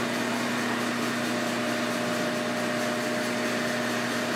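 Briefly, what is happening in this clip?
SCMI SC 900 36-inch bandsaw just started and running with no load.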